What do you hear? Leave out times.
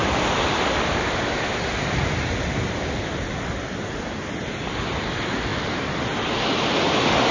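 Atlantic surf breaking and washing up a sandy beach, a steady rush of water that swells and ebbs with each wave.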